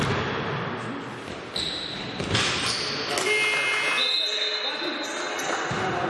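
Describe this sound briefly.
Basketball play on an indoor court: the ball bouncing, a string of short, high sneaker squeaks on the floor, and players calling out, all echoing in the hall.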